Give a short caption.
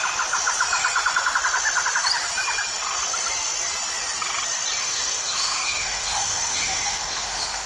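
Outdoor nature ambience.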